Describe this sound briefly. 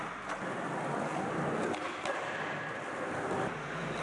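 Skateboard rolling on a smooth indoor gym floor, with repeated sharp clacks of tail pops and board landings from flatground tricks.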